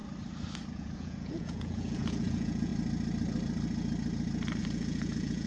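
Car engine idling, heard close at a large chrome Cherry Bomb exhaust tip: a steady low pulsing exhaust note that grows louder about two seconds in.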